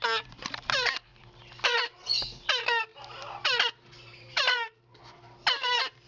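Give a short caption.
Baby parrot chicks giving repeated harsh begging calls, each call short and sliding steeply down in pitch, often coming in quick twos and threes.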